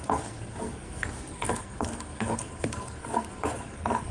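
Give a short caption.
Wooden spatula stirring cashew pieces frying in a nonstick kadai.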